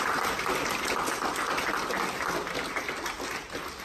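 Audience applauding, a dense spatter of many hand claps that thins out and fades toward the end.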